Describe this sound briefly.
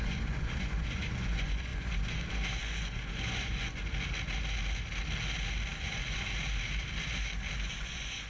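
Motorcycle riding along a winding road, wind rushing over the camera microphone on top of the engine's low rumble.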